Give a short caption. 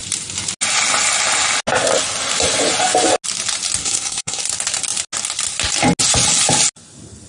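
Egg fried rice sizzling in a hot nonstick wok while a wooden spatula stirs and scrapes it in repeated strokes.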